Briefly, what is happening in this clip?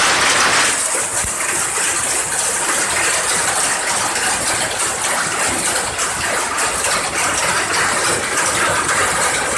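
Powerlooms running in a weaving shed: a loud, dense, unbroken mechanical clatter of many looms working at once.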